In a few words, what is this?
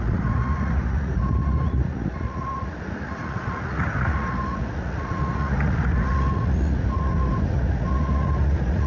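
traffic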